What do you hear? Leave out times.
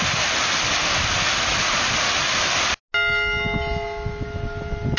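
Tower bells ringing.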